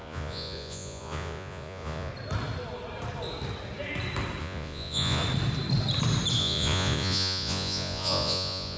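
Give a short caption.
Basketball bouncing on a hardwood gym floor during play, with players' voices calling out now and then, all echoing in a large hall.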